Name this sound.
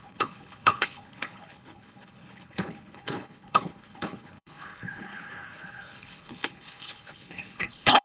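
cleaver chopping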